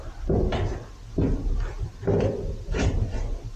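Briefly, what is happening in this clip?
Footsteps on a steep wooden staircase.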